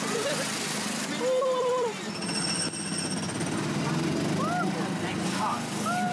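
Small gasoline engine of a Disneyland Autopia ride car running with a steady, rough rumble while the car is driven along the track, with voices calling out over it and a longer held call near the end.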